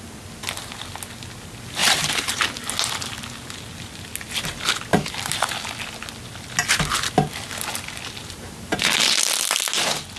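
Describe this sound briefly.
Clear slime loaded with confetti glitter and fimo slices being stretched, pressed and squished by hand, giving crackles and bubble pops.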